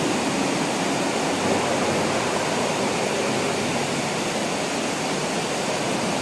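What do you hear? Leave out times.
Steady outdoor background hiss with no distinct source.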